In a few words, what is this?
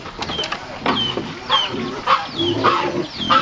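hammer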